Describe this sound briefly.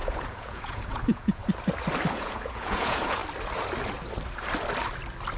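Shallow river water rushing and splashing around the wading angler.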